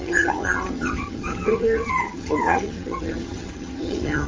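Three-week-old puppies whimpering and squeaking, a quick run of short, high-pitched whines.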